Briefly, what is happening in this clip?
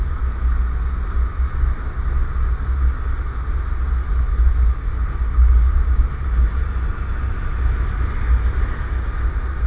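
Ride noise from a moving motorcycle: wind rumbling on the microphone over the bike's engine and tyre noise, running steadily without a break.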